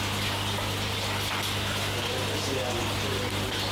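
A steady low hum with a faint hiss over it, and a couple of faint short ticks.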